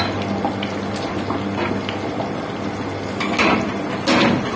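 Kitchenware knocking against a cooking pot: two sharp clinks a little under a second apart near the end, over faint crackling from the pot of tomato sauce on the stove and a low steady hum.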